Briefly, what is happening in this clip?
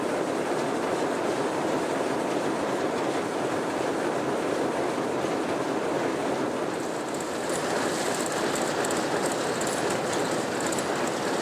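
Diesel locomotive running along the track, a steady mix of engine and wheel-on-rail noise with some clickety-clack.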